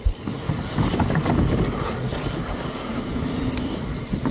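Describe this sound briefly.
Mountain bike riding on a dirt trail: tyre and ground noise that surges and eases, with wind on the action camera's microphone.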